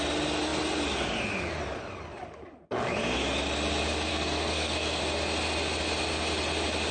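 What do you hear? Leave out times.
Countertop blender blending a chile-and-mayonnaise salsa.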